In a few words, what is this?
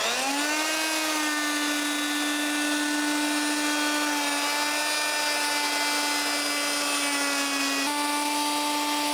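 router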